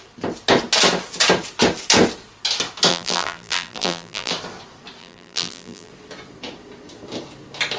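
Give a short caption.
Hands patting and pressing a raw ground-beef meatloaf mixture into a roasting pan.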